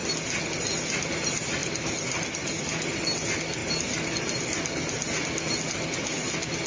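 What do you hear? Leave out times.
Automatic horizontal packing machine for disposable plastic cutlery sets running: a steady, rapid mechanical clatter from its conveyor and wrapping mechanism.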